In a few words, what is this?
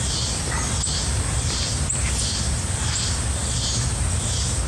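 birds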